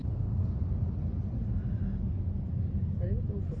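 Steady low rumbling outdoor noise, with a short vocal sound near the end.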